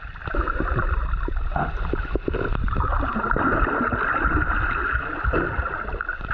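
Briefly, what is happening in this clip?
Muffled underwater sound picked up by a camera held below the surface while snorkelling: water rushing and gurgling, with scattered short pops, over a steady hum.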